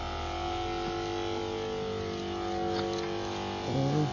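Battery-powered knapsack sprayer's pump motor running with a steady hum. A short voice-like sound cuts in about three and a half seconds in.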